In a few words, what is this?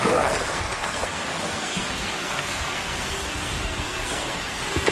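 water slide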